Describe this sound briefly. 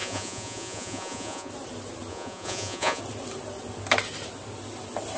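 A metal spoon clinking and tapping against a bowl and platter while yogurt is spooned over fried gram-flour dumplings: a few scattered clinks.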